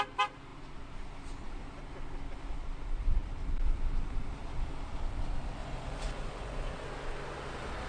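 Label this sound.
truck and trailer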